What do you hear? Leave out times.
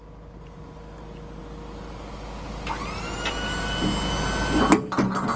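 Box truck power liftgate running under its control switch.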